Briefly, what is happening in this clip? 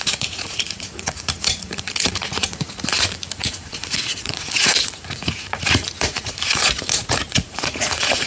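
Thin clear plastic tray crinkling and crackling as sticks of clay are pulled out of it by hand.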